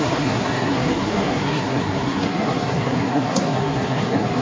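Chicken stock poured in a steady stream from a jug into a cast-iron pot of rice, beans and peas, the liquid splashing onto the food.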